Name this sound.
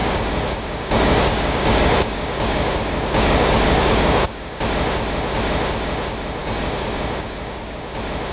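noise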